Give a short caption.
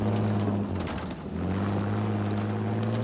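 Military utility vehicle's engine running steadily as it drives.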